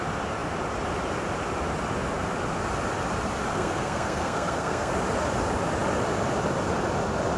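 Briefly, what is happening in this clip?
Ocean waves breaking and washing over a rocky shoreline: a steady rush of surf.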